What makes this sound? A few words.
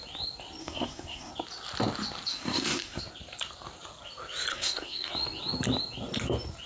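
animal chirp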